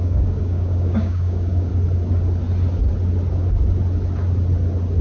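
A steady low hum in the room, with a faint click about a second in.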